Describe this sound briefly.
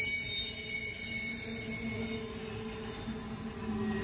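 Norfolk Southern intermodal train's double-stack container cars rolling past, with steady rumbling and wheel squeal.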